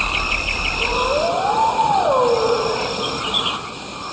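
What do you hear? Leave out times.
Night bush ambience: insects trill and chirp steadily.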